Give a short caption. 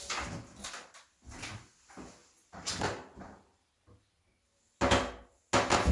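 A door being opened and shut: a run of thumps and knocks.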